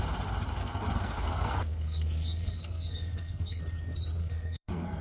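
Heavy diesel dump truck engine running with a steady low drone. For the first two seconds a loud rushing noise rides over it, then it drops abruptly to a quieter drone with faint high squeaks and whistles. There is a brief break in the sound near the end.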